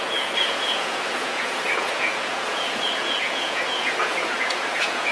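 Birds chirping in a few runs of quick, high chirps over a steady background hiss, with a few faint clicks.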